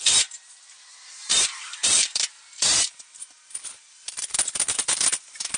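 Short bursts of noise from hardware work up on a roof truss: four spread out, then a quick flurry of shorter ones about four seconds in.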